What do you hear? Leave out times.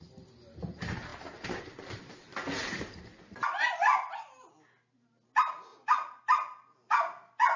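Small dog barking in sharp, evenly spaced runs.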